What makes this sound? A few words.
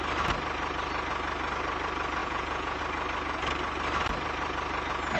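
engine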